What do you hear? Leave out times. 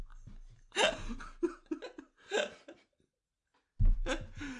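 Hosts laughing in loud bursts close on the microphones, with a thump at some of the onsets.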